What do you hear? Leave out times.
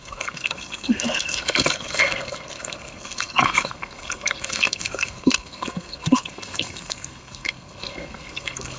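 Gloved hands digging into wet river mud: faint, irregular squelches and clicks.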